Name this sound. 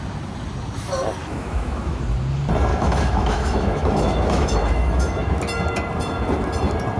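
vehicle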